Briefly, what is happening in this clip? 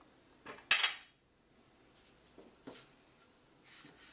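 A spoon clattering and scraping against dishes as food is spooned out of a bowl into small serving bowls.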